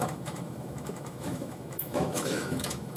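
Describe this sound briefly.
A screwdriver working inside a DVD player's sheet-metal chassis to free a small circuit board: irregular small clicks, scrapes and rattles of metal and plastic, with a few sharper clicks.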